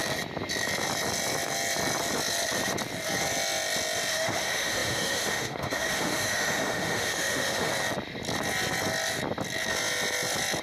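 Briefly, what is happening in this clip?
Motor-driven circular saw blade cutting and grinding a block of rock salt.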